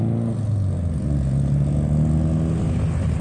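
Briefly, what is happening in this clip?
Car engines accelerating as several cars pull away one after another, the engine note climbing in pitch, dropping back at gear changes and climbing again.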